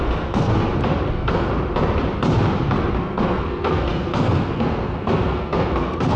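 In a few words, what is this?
music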